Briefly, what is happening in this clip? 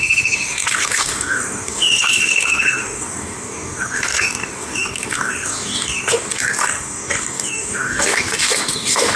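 Bird calls.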